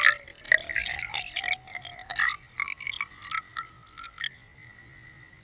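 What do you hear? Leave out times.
Water bubbling and splashing around an underwater camera towed on a trolling line just below the surface: wavering pitched gurgles broken by sharp clicks and knocks.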